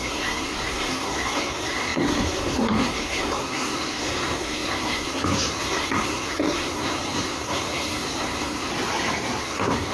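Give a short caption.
Wooden spoon knocking on the cookware as thick creamy chicken sauce is scooped and dropped onto fried potato slices in a glass baking dish: several sharp knocks, some in quick pairs, over a steady low hiss.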